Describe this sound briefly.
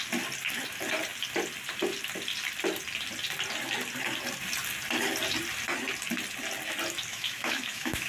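Sliced shallots sizzling in hot oil in a wok, with a metal spatula scraping and clinking against the pan as they are stirred.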